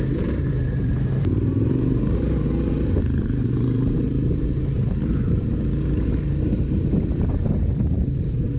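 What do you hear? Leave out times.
Yamaha Ténéré 700's 689 cc parallel-twin engine, fitted with a Yoshimura RS-12 slip-on exhaust, running under way as the bike is ridden over a loose rocky trail, its engine note rising and falling with the throttle.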